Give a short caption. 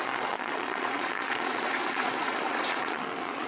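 Hotpot broth simmering on the boil, an even bubbling crackle of small pops.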